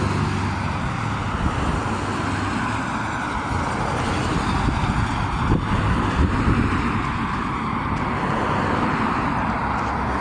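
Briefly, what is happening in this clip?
Road traffic passing: tyre and engine noise of cars, with one vehicle passing close.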